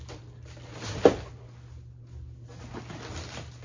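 Paper sheets and packaging being handled, with light rustling and one sharp knock about a second in, over a low steady hum.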